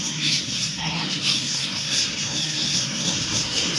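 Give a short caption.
A shop full of caged budgerigars and other small birds chirping and chattering all at once, a dense, steady din of many overlapping high chirps.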